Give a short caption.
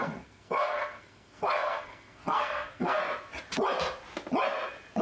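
Husky barking over and over in alarm at an unfamiliar elk mount, in uneven clusters.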